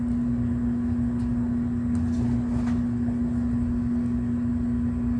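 A steady low hum holding one unchanging pitch, over a faint low rumble, with a few faint clicks.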